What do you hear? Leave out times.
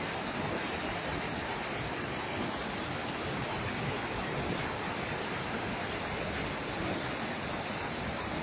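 Floodwater pouring over a low concrete weir and churning downstream.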